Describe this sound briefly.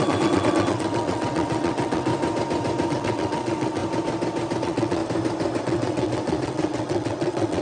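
CNY E960 computerized embroidery machine stitching at a steady pace in embroidery mode, its needle keeping up a rapid, even chatter.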